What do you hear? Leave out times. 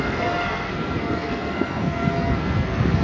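Boeing 787-9's twin turbofan engines at takeoff thrust on the takeoff roll, growing steadily louder as the airliner speeds toward and past.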